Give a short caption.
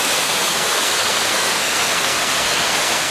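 Water from a small rocky cascade splashing into a stream.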